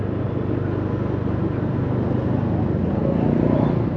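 Motorbike engine running steadily at low speed, with street traffic noise around it, growing slightly louder near the end.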